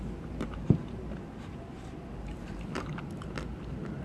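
A person chewing a mouthful of ice cream studded with small, thin chocolate hearts, with a few faint crunchy clicks from the chocolate. There is one short, sharper knock about a second in.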